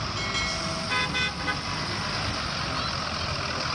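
School bus moving off and rolling towards the camera on a wet road, its engine running under steady road noise, with a few short horn-like toots about a second in.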